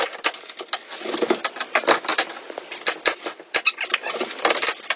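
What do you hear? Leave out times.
Irregular clicks, taps and rattles of work overhead as an LED strip channel is fixed along a ceiling edge.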